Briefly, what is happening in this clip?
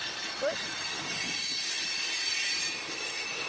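Freight train cars rolling past steadily.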